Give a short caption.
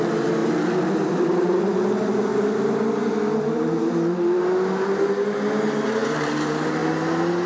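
A pack of BriSCA F2 stock cars racing together on an oval, several engines rising in pitch as they accelerate along the straights and falling back as they lift for the bends.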